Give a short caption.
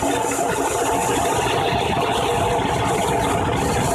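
Vintage Sears Craftsman 2 HP air compressor running: the electric motor driving the single-cylinder, finned, air-cooled pump with a steady mechanical running noise.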